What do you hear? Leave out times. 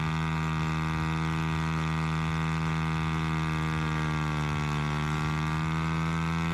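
Motorcycle engines running loud and steady.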